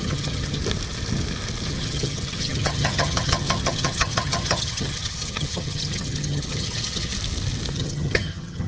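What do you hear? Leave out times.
Battered fish slices frying in hot oil in a pan, a steady sizzle and crackle over a low rumble.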